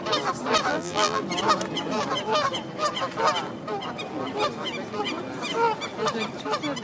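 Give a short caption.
Canada geese honking among a flock of waterbirds: many short overlapping calls, one after another throughout.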